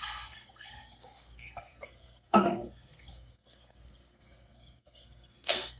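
Handling noises of fast-food eating: crinkle-cut fries rustled and dipped into a small plastic sauce cup. There is a sharp knock about halfway through and another sharp click near the end.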